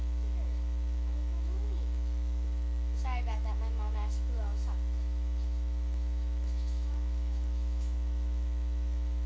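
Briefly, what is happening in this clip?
Loud, steady electrical mains hum with a ladder of overtones, unchanging throughout, with a few faint snatches of voices now and then.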